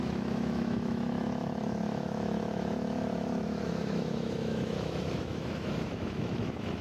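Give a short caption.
Motorcycle engine running steadily at low road speed, with road noise.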